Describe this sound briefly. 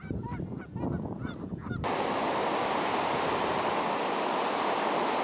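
A flock of geese, mostly snow geese, honking with many overlapping calls.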